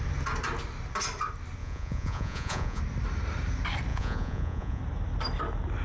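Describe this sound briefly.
Truck engine running steadily.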